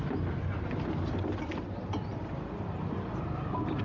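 A metal spoon clinks irregularly against a steel pot as the juice is stirred, over a steady low mechanical rumble.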